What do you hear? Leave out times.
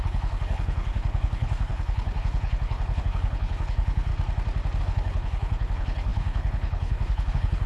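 Quad bike engine running steadily at idle.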